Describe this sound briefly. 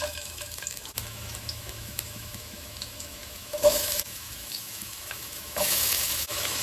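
Sliced onion, green capsicum and carrot dropped into hot oil in an aluminium pan, sizzling.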